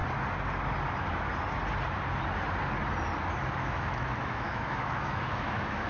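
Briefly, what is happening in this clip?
Steady outdoor background rush.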